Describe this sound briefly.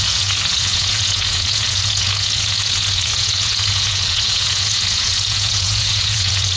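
Steak sizzling steadily in a Lodge cast-iron skillet over a wood fire, a constant hiss of frying.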